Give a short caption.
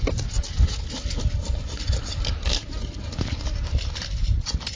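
A knife scraping and cutting at a himri fish as it is cleaned: irregular scratchy strokes over a low rumble.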